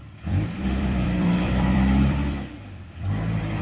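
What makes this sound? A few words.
truck engine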